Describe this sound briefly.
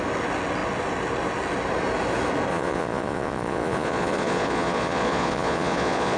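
Harbor Freight wire-feed welder arc: about six short, sharp pops as the arc strikes and stutters.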